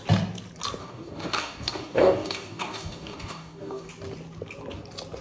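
Close-up eating sounds of naan being eaten by hand: soft chewing with small irregular clicks and crackles, one slightly louder about two seconds in.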